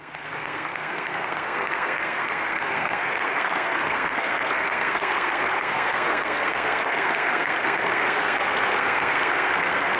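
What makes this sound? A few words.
applause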